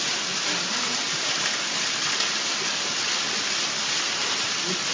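Steady, even hiss at a constant level, with no rhythm or pitch to it.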